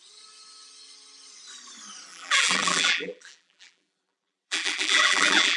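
DeWalt DCF680 8V gyroscopic cordless screwdriver running as it drives a screw into wood, its motor whine sagging a little in pitch as the load builds. Two loud, harsh bursts follow, about two and a half and four and a half seconds in.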